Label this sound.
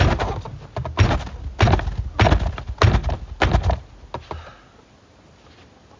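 door pounding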